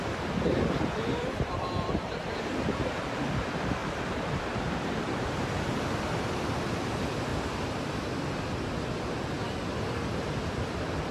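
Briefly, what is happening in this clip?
Steady rushing of the Horseshoe Falls at Niagara, heard close up, with wind buffeting the microphone.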